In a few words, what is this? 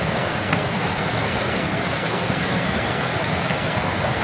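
stream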